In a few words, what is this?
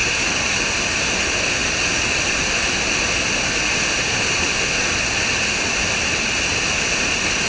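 waterfall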